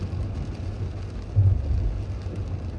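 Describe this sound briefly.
Car driving on rain-wet city streets, heard from inside the cabin as a low road and engine rumble.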